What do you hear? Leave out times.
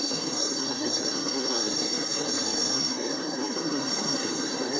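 Freight cars rolling past with a steady rumble, their steel wheels squealing in thin high tones on the curving track.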